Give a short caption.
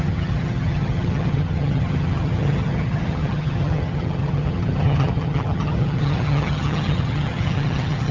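An engine running steadily, a low, even drone that holds the same pitch throughout.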